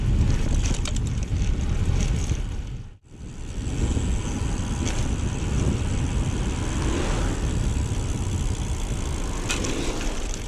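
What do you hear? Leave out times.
Wind rushing over the microphone and a road bike's tyres rumbling on the road surface while riding at speed, with scattered clicks and knocks from bumps in the road.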